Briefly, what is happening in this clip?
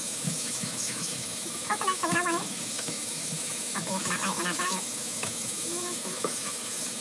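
Kitchen faucet running into a stainless steel sink while a wet, dyed wig is rinsed and squeezed under the stream.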